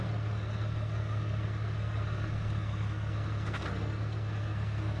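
Truck engine idling steadily, with a light clink about four seconds in.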